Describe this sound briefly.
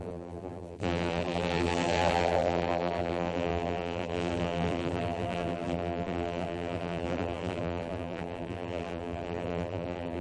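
Wind rushing over the microphone of a camera on a moving bicycle, mixed with road noise.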